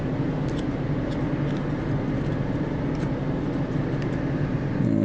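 Baseball cards being flipped and shuffled by hand: faint clicks and light card handling over a low steady hum, with one sharper click just after the start. Near the end a person begins a steady hummed "hmm".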